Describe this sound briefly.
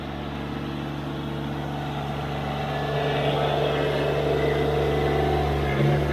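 Subcompact tractor engine running steadily at working speed.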